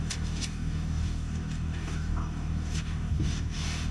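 A knife and fork on a plate as steak is cut: a sharp click about a third of a second in and a fainter one just after, over a steady low hum. A short low vocal murmur near the end.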